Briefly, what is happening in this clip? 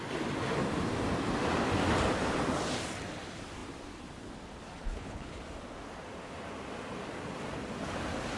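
Mediterranean sea waves breaking and washing up the shore in three slow swells, the first and last the strongest, with wind rumbling on the microphone.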